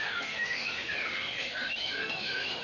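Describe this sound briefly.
Several caged white-rumped shamas (murai batu) singing at once in a contest: a dense, steady chorus of overlapping whistles, trills and chirps.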